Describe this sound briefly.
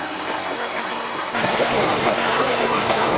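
Stream water rushing and splashing over rocks and small cascades, a steady rush.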